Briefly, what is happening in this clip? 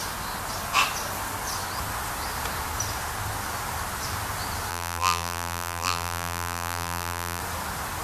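Honeybees buzzing steadily at a hive entrance: the low hum of many worker bees flying in and out.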